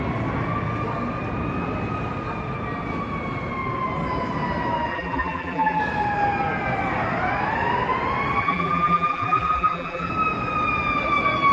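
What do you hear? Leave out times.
An emergency vehicle siren wailing, its pitch rising and falling in long slow sweeps.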